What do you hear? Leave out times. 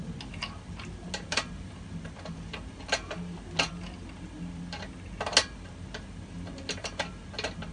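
Irregular light clicks and taps from hands fitting bolts into a steel desk frame.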